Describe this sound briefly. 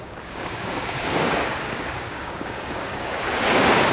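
Sea waves washing up on a beach in two swells.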